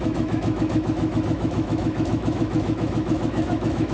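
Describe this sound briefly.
Vintage tractor engine idling at a steady, even beat.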